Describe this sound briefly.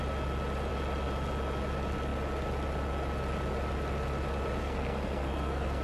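Helicopter in flight heard from inside the cabin: loud, steady rotor and turbine noise, a deep drone with a constant high whine over it.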